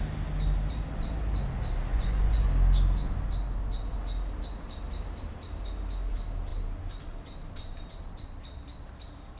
cologne, lütticherstrasse, amsel
amsel aufgeregt schimpfend fliegt von baum zu baum, im hintergrund fahrradfahrer und fussgänger auf dem bürgersteig, morgens
soundmap nrw: social ambiences/ listen to the people - in & outdoor nearfield recordings